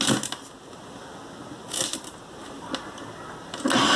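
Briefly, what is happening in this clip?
Plastic clicks as a blender lid is pressed onto the jar.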